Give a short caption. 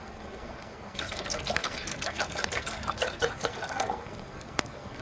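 Water poured from a plastic bottle into a metal camping kettle, over a wood fire that crackles with sharp pops throughout.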